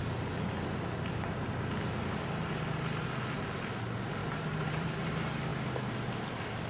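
Steady engine hum and road noise inside the cab of a 2004 Toyota Tacoma pickup on the move, with some wind noise.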